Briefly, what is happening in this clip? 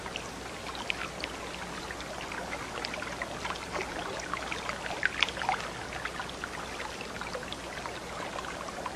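Mountain stream running over rocks.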